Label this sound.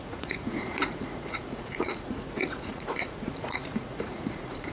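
chewing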